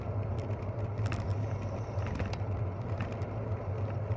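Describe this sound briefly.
A bicycle ridden on a paved street, heard from a camera on the bike: steady low road and wind noise.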